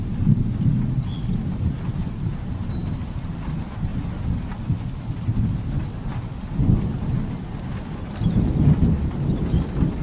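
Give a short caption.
Thunder rolling over steady rain.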